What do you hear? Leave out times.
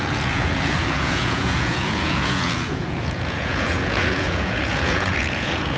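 Several motocross bikes racing on the track, their engines revving up and down together into a loud, buzzing drone that rises and falls as riders accelerate and back off.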